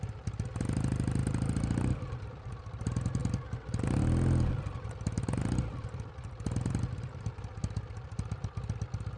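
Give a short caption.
Kawasaki W1 Special's vertical-twin engine idling with a steady, even pulse.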